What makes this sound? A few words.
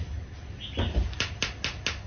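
stove igniter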